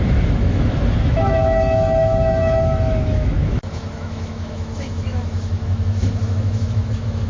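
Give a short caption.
Passenger train running, heard inside the coach as a steady low rumble with scattered clicks of the wheels over the rails.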